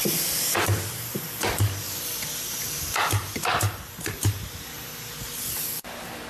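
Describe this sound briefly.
Pneumatic staple gun firing about ten sharp shots, many in quick pairs, fixing felt damping inside a plywood speaker cabinet.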